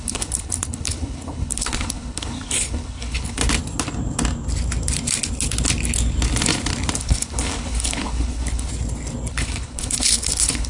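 Dry okra seed pod being pulled apart by hand: the papery husk crackles and tears along its seams, in bursts of small sharp clicks. Seeds drop out onto a hard plastic lid.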